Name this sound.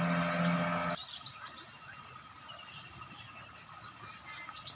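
outboard motor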